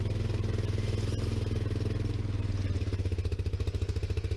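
ATV engine running steadily under throttle, carrying riders. About three seconds in it eases off into slower, separate pulsing beats, then drops away near the end as the machine stops.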